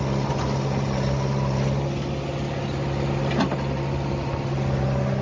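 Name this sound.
backhoe loader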